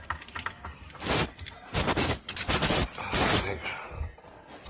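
Hands clicking and clattering a plastic electrical connector into place to reconnect the battery wiring, in several short bursts of rapid clicks, the busiest one and a half to two and a half seconds in.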